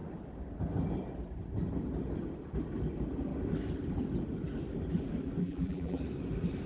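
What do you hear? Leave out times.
Paris Métro train pulling into an underground station.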